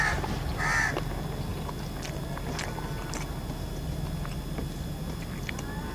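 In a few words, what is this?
crow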